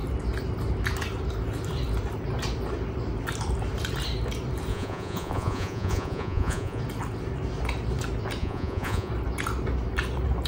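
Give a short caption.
Close-miked eating by hand: chewing, with the wet squish of fingers mixing and scooping rice and curry, heard as many soft clicks.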